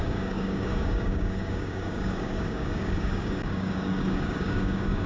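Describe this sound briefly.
Kubota rice combine harvester running steadily under load as it cuts and threshes rice: a loud, steady engine hum over machinery noise.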